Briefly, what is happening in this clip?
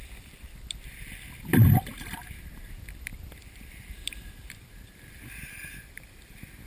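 Muffled water sound heard from a camera just under the surface: a steady low rumble with faint sloshing.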